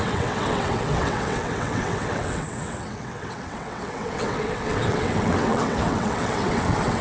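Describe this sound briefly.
Container wagons of an intermodal freight train running past at speed: a loud, steady rumble of wheels on rail, with a thin high whine through the first two-thirds.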